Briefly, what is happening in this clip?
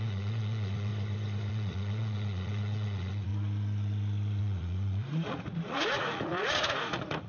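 Apollo Intensa Emozione's 6.3-litre naturally aspirated V12 idling steadily after start-up.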